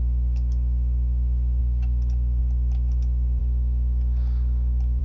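Steady low electrical mains hum with its overtones, picked up in the recording, with a handful of faint computer mouse clicks scattered through it.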